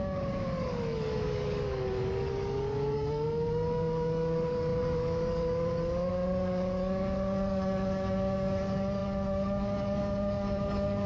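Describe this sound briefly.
Chimera 7 FPV quadcopter's brushless motors and 7-inch propellers, a steady multi-tone whine at cruising throttle with wind rush over the onboard camera.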